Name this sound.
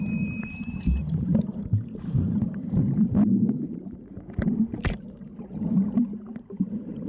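underwater water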